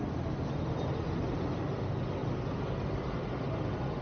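Steady low rumble of city background noise, traffic-like, with a faint constant hum underneath and no distinct events.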